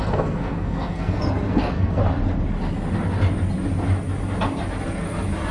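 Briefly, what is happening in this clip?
Indian Pacific passenger train running, heard from inside a carriage corridor: a steady low rumble and hum, with scattered clicks and rattles.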